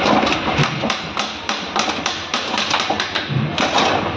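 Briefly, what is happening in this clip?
Hand tools tapping and prying on a Renault Triber gearbox casing to split its two halves.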